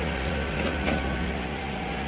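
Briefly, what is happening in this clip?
Diesel engine of a John Deere compact tractor with a front loader running steadily as it works a dirt pile to fill a grave.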